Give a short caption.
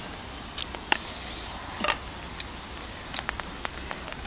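Rural outdoor ambience: a steady high insect trill with a scatter of short, sharp clicks and snaps.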